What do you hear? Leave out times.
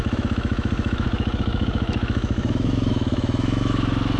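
KTM dirt bike engine running while the bike is ridden, the revs rising and falling over and over with the throttle.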